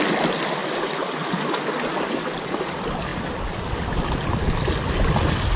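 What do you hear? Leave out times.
Sea water sloshing and lapping at a rocky shore, with wind rumbling on the microphone in gusts and a few sharp clicks and knocks.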